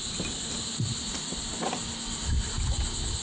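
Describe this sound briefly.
A steady, high insect chorus.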